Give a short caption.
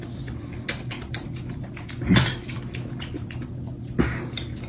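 A person eating with chopsticks: scattered clicks and taps of chopsticks against a plate of rice and dishes, with chewing in between, over a steady low hum.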